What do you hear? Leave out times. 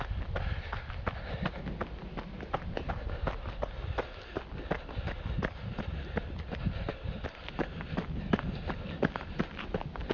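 Running footsteps on a leaf-strewn dirt trail, a quick even beat of crunching footfalls throughout, over a low rumble.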